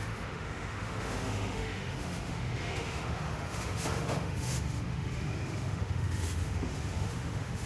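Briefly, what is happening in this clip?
A steady low engine hum runs throughout.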